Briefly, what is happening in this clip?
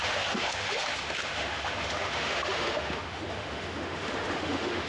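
Small sea waves washing onto the shore.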